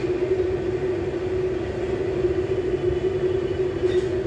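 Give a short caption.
Blower-fed kitchen burner under a large kadai running with a steady roar and hum, over the sizzle of chicken pakoras deep-frying in hot oil. A few brief clinks of the metal skimmer against the pan.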